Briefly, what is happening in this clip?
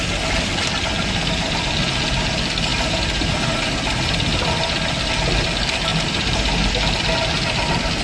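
Popping boba production line machinery running: a steady mechanical hum and whir from the conveyors and filling equipment.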